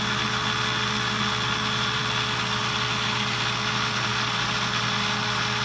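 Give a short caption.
Countertop blender motor running at a steady, unchanging pitch while melted butter is slowly poured in to emulsify a butter sauce.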